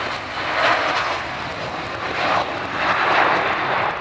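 Boeing 757 twin jet engines at takeoff thrust as the airliner lifts off and climbs away. The loud rushing noise swells and eases several times.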